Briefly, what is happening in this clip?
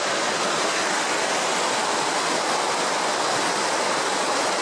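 Fast-flowing river water rushing steadily.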